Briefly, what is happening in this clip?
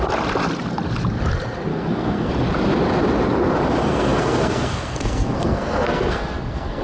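Surf washing up the sand around the angler's feet, with wind rumbling on the microphone.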